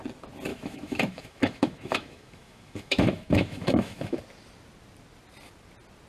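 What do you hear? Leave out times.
Tissue paper rustling and a cardboard box being handled.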